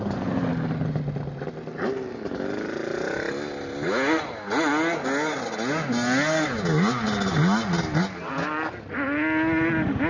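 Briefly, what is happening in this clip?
Yamaha Banshee 350's two-stroke twin engine revving hard.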